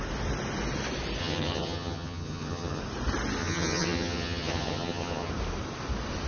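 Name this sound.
waves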